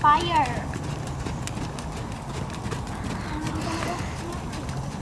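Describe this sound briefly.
Hoofbeats of several horses walking and trotting over a sand arena.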